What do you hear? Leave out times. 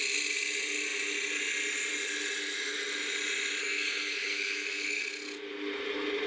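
Wood lathe motor running with a steady hum while a hand-held gouge cuts a spinning wood spindle.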